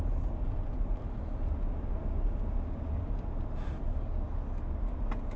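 Steady low rumble of constant background noise, with a couple of faint short clicks about three and a half and five seconds in.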